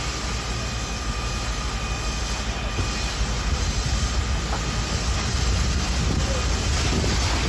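A large building fire being hosed down: a loud, steady rushing roar with a deep rumble, from the flames and the water jets, with wind buffeting the microphone. A faint steady whine runs under the first half, and the roar swells louder near the end.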